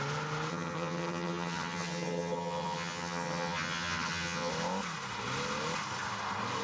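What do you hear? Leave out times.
Nissan 240SX drift car's engine revving hard as it slides.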